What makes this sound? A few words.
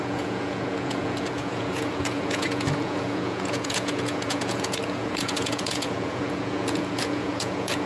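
toy handling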